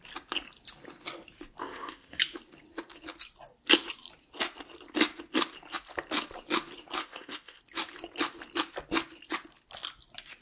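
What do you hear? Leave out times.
Close-miked eating sounds: wet chewing with crunchy bites and mouth clicks, from a man eating soybean-pulp stew and spicy stir-fried pork.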